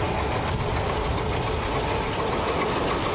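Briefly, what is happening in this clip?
Narrow-gauge (3 ft) peat-bog railway train running: a diesel locomotive and its wagons rattling along the track.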